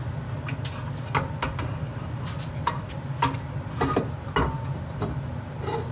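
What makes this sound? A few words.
axle parts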